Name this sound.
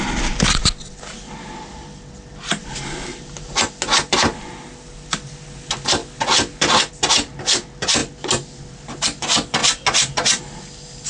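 clicking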